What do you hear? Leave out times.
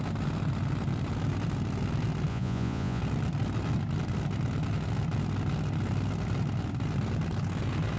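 The twin-engine dragster's engines running at a steady idle, with no revving.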